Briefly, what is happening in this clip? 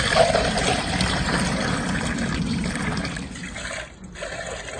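Water gushing from the spout of a hand-worked piston pump with a 92 mm working cylinder and splashing into a plastic measuring jug as it fills.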